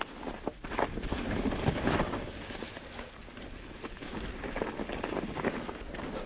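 Canyon Lux Trail mountain bike on Maxxis Forekaster 29x2.20 tyres riding over dry leaves on forest dirt: tyre and leaf crackle with many short knocks and rattles from the bike over bumps, loudest about one to two seconds in. Wind noise on the microphone underneath.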